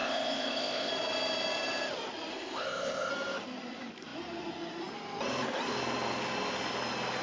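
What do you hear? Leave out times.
Drill motor driving a homemade jet pump, running with a steady high whine, its pitch changing abruptly a few times, with water spraying from the jet nozzle.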